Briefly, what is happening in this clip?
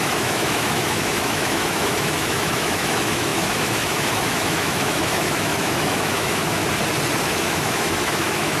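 Waterfall: falling water rushing steadily and evenly, with no change in level.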